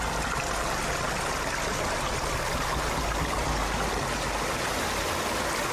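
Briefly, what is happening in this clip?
Steady rush of a small waterfall pouring into a rock pool, with a deep low rumble under the splashing.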